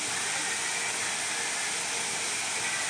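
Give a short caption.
Steady hiss and splash of a lake fountain's many water jets spraying and falling back onto the water.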